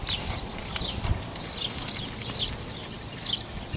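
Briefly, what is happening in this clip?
Hoofbeats of a ridden horse on a sand arena surface: soft, dull thuds in an uneven rhythm.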